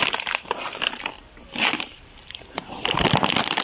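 Holographic foil packaging of a Na Na Surprise doll crinkling and crackling as it is blown up through a drinking straw. The crinkling comes in patches with short quiet gaps, growing denser near the end as the bag fills.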